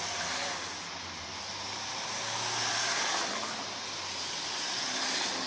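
Cars passing on the street: engine and tyre noise that swells and fades, loudest about three seconds in and again about five and a half seconds in.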